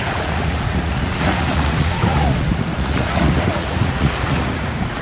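Wind buffeting the microphone: a steady rush with an uneven, gusty low rumble.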